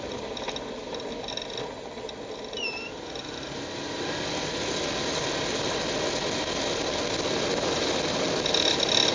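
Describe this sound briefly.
Light aircraft's engine and rushing air heard from inside the cockpit.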